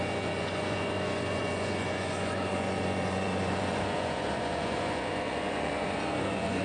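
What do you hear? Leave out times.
CAT CT660 hydrovac truck's vacuum system and engine running steadily while the suction hose draws soil and water out of the excavation.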